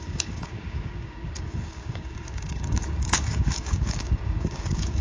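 Shrink-wrapped DVD case being handled and turned over: the plastic wrap crinkles and crackles with scattered clicks, a sharp one about three and a half seconds in, over low rumbling handling noise.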